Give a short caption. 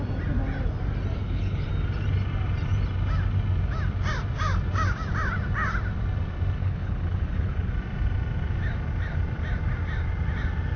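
A flock of gulls calling overhead.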